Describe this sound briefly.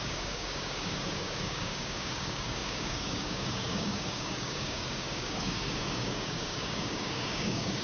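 Steady rush of high-pressure water spray, as from a pressure-wash wand on a truck, with small swells in loudness.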